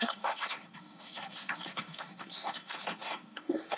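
Scissors cutting through a paper worksheet: a quick run of short, irregular snips and crisp paper clicks.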